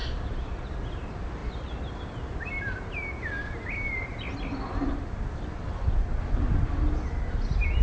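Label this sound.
thrush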